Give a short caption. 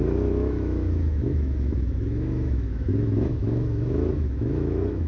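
Motorcycle engine revving up and down, heavily muffled so that only its low rumble and wavering tones come through.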